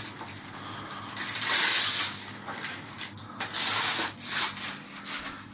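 Gift wrapping paper being torn and crinkled off a present in a run of rustling tears, loudest about one and a half seconds in and again about three and a half seconds in.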